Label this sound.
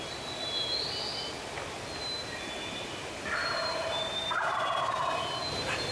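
wild turkey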